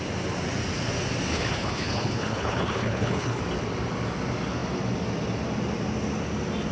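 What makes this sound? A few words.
engine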